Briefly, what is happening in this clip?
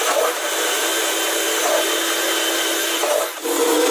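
Cordless drill motor running under load, boring holes in plywood, heard in three runs with sudden cuts between them.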